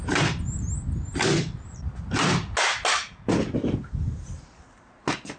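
Plastic detergent drawer of a Bosch front-loading washing machine being slammed in and yanked out hard, about nine sharp bangs and clacks at an irregular pace until it comes out; the last few are weaker.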